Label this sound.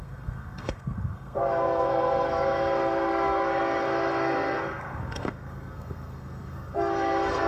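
train horn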